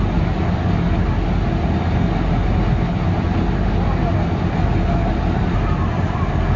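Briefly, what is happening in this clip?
VR Dr13 diesel locomotive standing with its diesel engines idling, a steady, even drone. Faint voices are heard over it.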